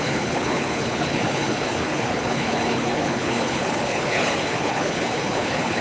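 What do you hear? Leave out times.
Film coating machine running: a steady, even mechanical noise from its rollers and drives as the film runs through.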